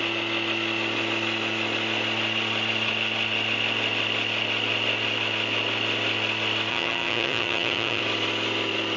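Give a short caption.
Small electric motors of a scale model tank's engine bay running: cooling fans, flywheel and fan-clutch drives whirring steadily with a high whine, a few of their tones shifting during the run.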